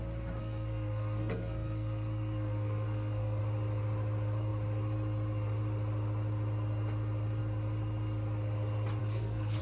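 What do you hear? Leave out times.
JCB 3DX backhoe loader's diesel engine running steadily at working speed, heard from inside the operator's cab as the backhoe digs and dumps soil.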